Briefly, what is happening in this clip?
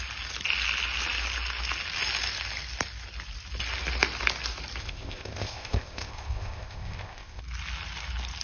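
Hands squeezing, poking and kneading slime, making a steady run of small sticky clicks and pops, some of the slime packed with beads.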